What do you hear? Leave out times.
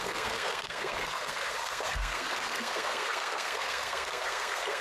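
Shallow stream water rushing and splashing close by as a plastic bottle trap is held in the current.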